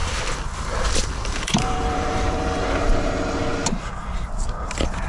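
Ignition switched on on a 2015 Aprilia RS4 motorcycle: a click, then the electric fuel pump priming with a steady whine for about two seconds, stopping abruptly. Light handling clicks and rustles around it.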